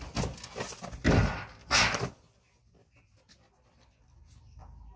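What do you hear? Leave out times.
A baby monkey jumping onto and clambering on a hanging cloth curtain.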